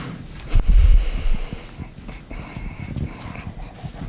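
Microphone handling noise on a lectern: a cluster of dull, deep thumps about a second in, followed by a few quieter knocks.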